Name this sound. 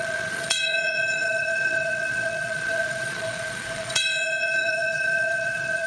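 bell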